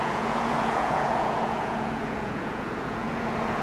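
Steady, even hum heard inside a parked car, with a faint low tone held under it.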